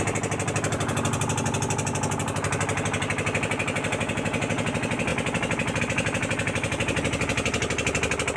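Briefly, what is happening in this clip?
Motor of a wooden river longboat running steadily and loud, with a fast, even beat.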